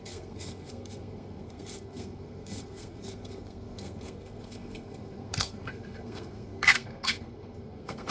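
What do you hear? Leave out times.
Hand-held vegetable peeler scraping over a potato in quick repeated rasping strokes.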